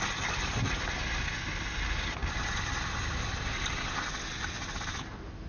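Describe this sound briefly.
Fine wet sandpaper (3000 grit, the last and finest paper) rubbing over a steel axe head, faint and steady.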